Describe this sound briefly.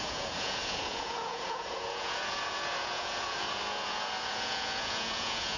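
Seat Leon Cupra 280's turbocharged 2.0-litre four-cylinder engine pulling hard on a hot lap.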